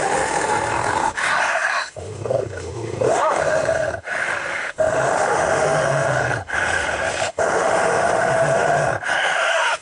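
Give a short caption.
Large dog growling in long, low rumbles broken by short pauses for breath.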